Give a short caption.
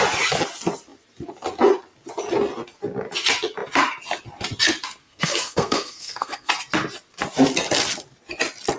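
Cardboard packaging being handled and opened: a box lid pulled off and cardboard flaps scraping, sliding and knocking in irregular bursts.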